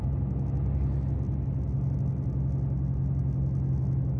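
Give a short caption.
Loaded heavy truck's diesel engine pulling steadily up a long climb, heard from inside the cab as a loud, even drone with road rumble.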